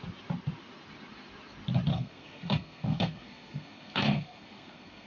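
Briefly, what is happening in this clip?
Hand pressing and patting marinated chicken pieces into flour in a bowl: soft, irregular thuds and taps coming in small clusters, with the bowl knocking now and then.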